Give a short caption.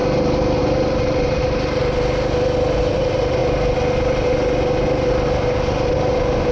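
A small vehicle's engine running at a steady speed while riding along, with wind rumble on the microphone.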